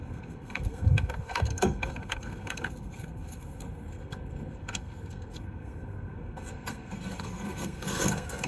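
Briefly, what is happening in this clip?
Scattered clicks, knocks and metal clinks of a wrench and car parts being handled, with a couple of short scrapes, as a car radiator is unbolted and lifted out of the engine bay.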